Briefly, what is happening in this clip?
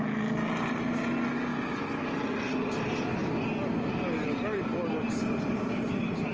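A pack of NASCAR stock cars running at speed around the track, a loud steady drone of many V8 engines with a few rising and falling engine notes as cars pass.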